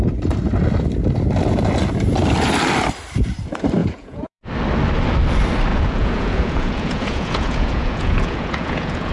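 Mountain bike descending a rough dirt and rock trail: wind rushing over the camera microphone, with tyres rattling over the ground. It is a steady noise with no engine tone, cut off abruptly about four seconds in and again near the end.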